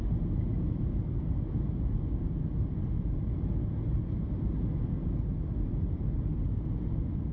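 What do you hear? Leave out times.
Steady low rumble of engine and airflow noise inside the cabin of a Boeing 737-800 on final approach, flaps extended, heavy in the bass with no changes.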